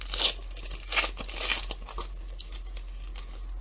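A foil trading-card pack wrapper being torn open and crinkled, in a few short rips within the first two seconds, followed by quieter rustling.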